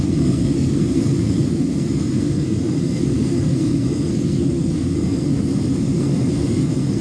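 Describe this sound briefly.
Steady cabin noise of a Southwest Boeing 737 jet airliner during descent: jet engines and airflow heard from inside the cabin as an even, loud low rumble with a fainter hiss above it.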